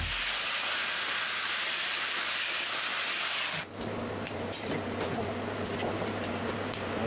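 Angle grinder with a cutting disc slicing through a steel strap, a loud steady hiss that cuts off suddenly about three and a half seconds in. After it come a few light metallic clinks as the cut steel pieces are handled on the steel bench.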